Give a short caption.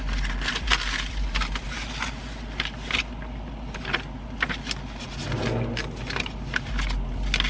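Paper and envelopes rustling and crackling in short flurries as a stack of documents is leafed through. Under it runs the steady low hum of the car's idling engine.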